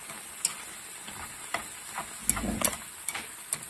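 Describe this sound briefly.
Canned tuna, bell peppers and onion frying in a nonstick skillet with a steady sizzle, stirred with tongs that click and scrape against the pan at irregular moments.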